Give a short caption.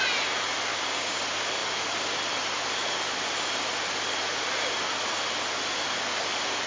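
Steady rushing of flowing water.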